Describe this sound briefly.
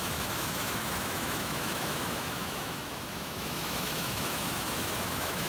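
Artificial wave pool's waves breaking and rushing.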